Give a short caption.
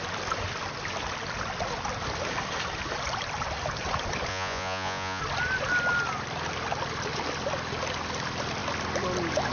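Shallow floodwater trickling and lapping over stones.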